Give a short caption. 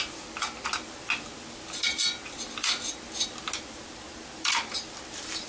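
A screwdriver driving the CPU cooler's mounting screws into the motherboard.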